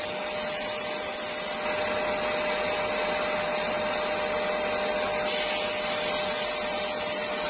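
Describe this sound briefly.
Parkside PBTS 370 B2 belt and disc sander's induction motor running steadily while a piece of fir is pressed against the spinning sanding disc, with a connected vacuum extractor running at the same time. A steady hum with two held tones under a loud hiss.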